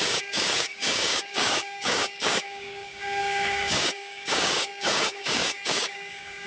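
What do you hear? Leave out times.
Stone CNC engraving machine's spindle and engraving bit cutting a stone slab under water coolant.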